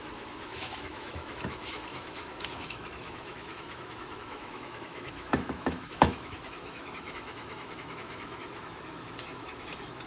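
Dog panting steadily, with three sharp knocks a little over halfway through.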